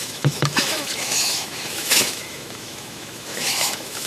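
Wooden sticks knocking with two sharp clicks about half a second in, followed by brief crackling rustles of dry twigs and leaf litter as sticks are handled and set upright in the ground.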